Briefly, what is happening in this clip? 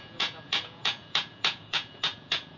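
Hand hammer striking metal, each blow ringing briefly.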